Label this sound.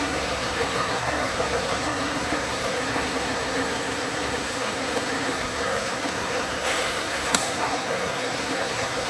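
filling machine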